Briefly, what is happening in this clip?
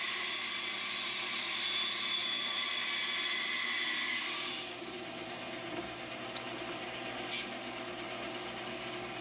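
Band saw running with a steady motor hum, its blade cutting a cedar board in three stretches.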